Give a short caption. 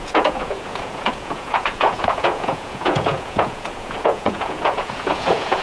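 Rain and drips from overhanging trees falling on a car roof, heard from inside the car as irregular sharp ticks and taps.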